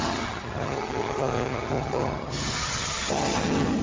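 Haas 5-axis CNC milling machine moving its axes: a steady hiss at first, turning into a heavier, lower rumble about three seconds in as the table travels away from the spindle probe.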